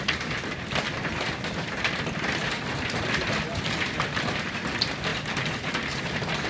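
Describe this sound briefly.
Hail and heavy rain pelting office windows: a dense, steady hiss with many sharp ticks of hailstones striking the glass.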